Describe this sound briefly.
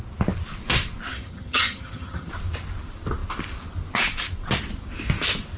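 Scattered light clicks and taps of metal being handled, as a crankshaft resting in a bare engine block is turned by hand for a runout check.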